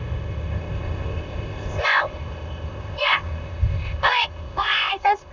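Steady low road rumble inside a moving car's cabin, with a child's high-pitched wordless squeals breaking in five times from about one and a half seconds in, the first two sliding down in pitch and the last one held.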